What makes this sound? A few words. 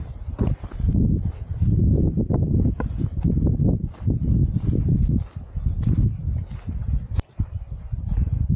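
footsteps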